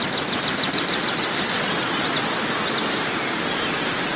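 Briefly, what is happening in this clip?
Marsh ambience: a steady outdoor hiss.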